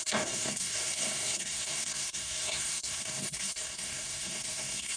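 Sliced onions sizzling in a hot sauté pan as they are stirred and scraped across the pan bottom to lift the browned bits left from searing steak. Small utensil clicks run through it, with one sharper click about a third of a second in.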